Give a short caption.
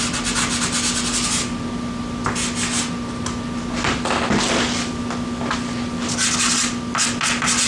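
Pastel and charcoal sticks scratching and rubbing across brown paper in irregular strokes of varying length, over a steady hum.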